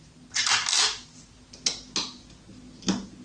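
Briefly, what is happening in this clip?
Hard plastic parts of an airsoft pistol and a 3D-printed scope mount handled and fitted by hand: a string of light clicks and scrapes.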